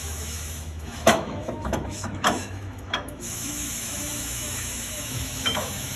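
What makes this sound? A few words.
hand tools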